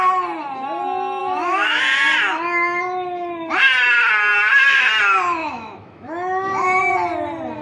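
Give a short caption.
Two cats caterwauling at each other in a face-off: about seven long, wavering yowls that rise and fall in pitch, one after another, the two voices at times overlapping. These are the aggressive yowls of a territorial standoff that can come before a fight.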